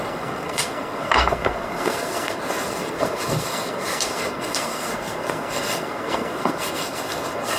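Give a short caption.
A cloth rubbing a wooden bowl dry, quiet and continuous.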